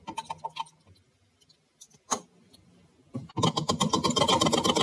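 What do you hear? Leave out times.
Eggs being beaten by hand in a plastic measuring jug.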